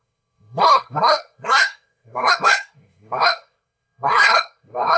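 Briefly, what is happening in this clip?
Next Gen Mr. Big goose call blown in short, clean clucks and honks in a sporadic, uneven rhythm, each note cut off before the next starts, imitating Canada geese on the ground.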